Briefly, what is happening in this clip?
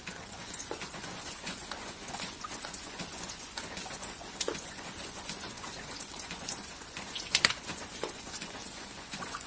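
Steady rain ambience: an even hiss scattered with many small drop clicks.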